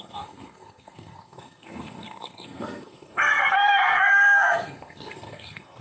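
A single loud animal call, held for about a second and a half near the middle, over faint background noise.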